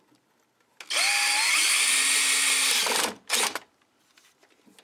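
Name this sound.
cordless drill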